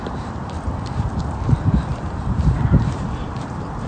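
Footsteps of someone walking, with irregular low thumps of wind and handling on a hand-held phone microphone, strongest a couple of seconds in.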